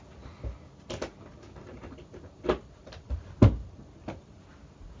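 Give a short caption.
A person rummaging and handling objects: scattered light knocks and clicks.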